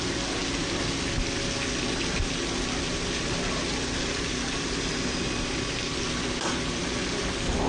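Steady hiss and patter of a jet of water spraying into an above-ground pool, under a faint steady hum. A single sharp click comes about six and a half seconds in.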